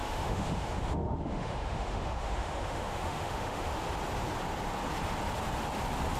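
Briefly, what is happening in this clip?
Water rushing and splashing around an inner tube as it slides through a bowl water slide and down an enclosed tunnel, with wind buffeting the microphone.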